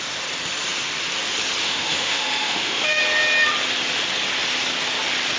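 Märklin H0 model train running past on a curve: a swelling rush of wheels on the metal track. It is loudest about three seconds in, with a brief high squeal as it passes closest.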